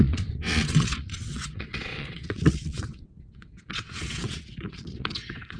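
Irregular rustling and scraping with light clicks as model-kit parts are handled and picked up.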